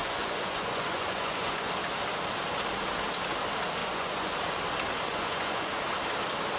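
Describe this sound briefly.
Airbus A319 airliner during its landing: a steady rushing noise with scattered light clicks and ticks.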